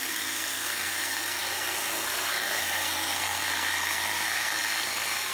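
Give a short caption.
Milwaukee M18 Fuel cordless hedge trimmer running, its brushless motor driving the reciprocating blades through leafy shrub branches. A steady buzz with a high whine, unbroken throughout.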